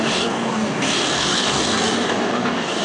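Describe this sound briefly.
Fiat Allis AD14-C crawler dozer's diesel engine running steadily under load as the blade pushes soil over hard ground.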